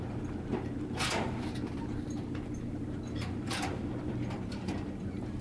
Marina, Red Bridge State Recreation Area, Amboy, IN, USA - Boats knocking against a pier, Red Bridge State Recreation Area
Boats knocking against a pier, Red Bridge State Recreation Area. Recorded using a Zoom H1n recorder. Part of an Indiana Arts in the Parks Soundscape workshop sponsored by the Indiana Arts Commission and the Indiana Department of Natural Resources.